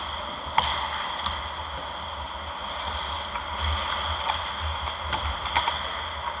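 Ice hockey play: skate blades scraping the ice and several sharp clacks of sticks and puck, the loudest about half a second in, over steady rink noise.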